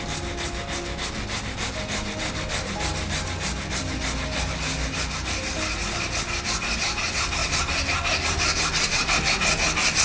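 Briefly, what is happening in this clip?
Blue scouring pad scrubbed back and forth over a burnt frying pan coated in a gritty cleaning paste.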